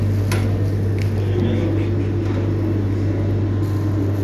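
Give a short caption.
Steady low machine hum running throughout.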